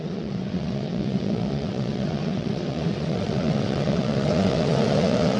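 A pack of 250cc cage kart engines running together at part throttle as the field rolls around before the start, growing steadily louder as the karts come closer.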